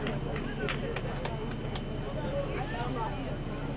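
Soccer players and spectators calling out at a distance, over a steady low hum of open-air background noise, with a few short, sharp taps in the first two seconds.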